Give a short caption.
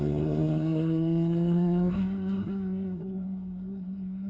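Calsonic Nissan Skyline GT-R race car's twin-turbo straight-six engine running hard under load, its pitch climbing slowly and steadily.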